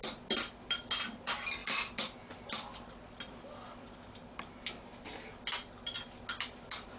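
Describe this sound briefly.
Chopsticks and a spoon clicking and clinking against bowls and dishes during a meal.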